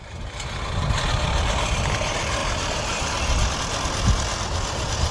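Lawn mower engine running steadily, a continuous engine noise with a heavy low rumble that fades in over the first second.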